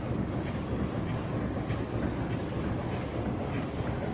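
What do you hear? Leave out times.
Jain JPC-H100 fully automatic high-speed paper cup making machine running, a steady dense rattling clatter of its cams and forming stations.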